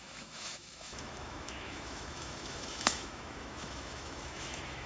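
Footsteps through dry leaf litter on a forest floor, with one sharp snap about three seconds in.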